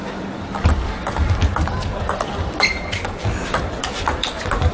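Table tennis rally: the ball clicking sharply off the bats and the table in a quick, irregular run of hits, starting about a second in.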